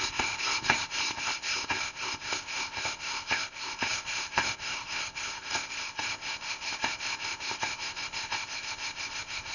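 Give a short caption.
Fine-grit sandpaper on a long aluminium leveling beam rubbed back and forth over EVO gold fret wire on a guitar neck, a steady scratchy rasp with small knocks at the stroke turns: fret leveling.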